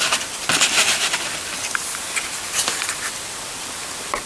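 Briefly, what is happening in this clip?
Handling noise: scattered light clicks and rustles as a copper coin is turned over and handled.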